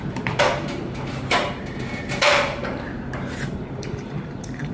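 Someone eating spicy instant noodles from a cup: three short breathy mouth noises about a second apart, the third the loudest, with light clicks of a metal fork against the cup.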